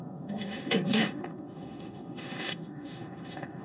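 Metal roadside mailbox door being shut: a sharp metallic clack about a second in, just after a lighter knock.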